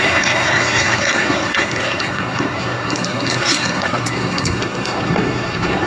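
Lake water lapping against a bass boat's hull, with scattered small clicks and one sharp click about two seconds in.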